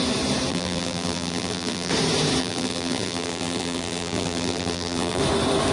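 Steady mechanical hum over a constant hiss.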